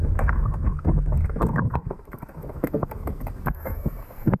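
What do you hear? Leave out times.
Water splashing and sloshing around a small fishing boat, with many irregular knocks and thumps and a constant low rumble.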